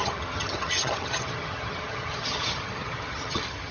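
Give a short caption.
Metal tongs clinking and scraping against a stainless steel roasting pan as a roasted pork rib is pulled free of the rack.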